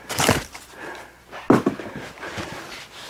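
A steel Wood-Mizer cant hook being handled and lifted: a few light handling knocks and rustles, with one sharp click about one and a half seconds in.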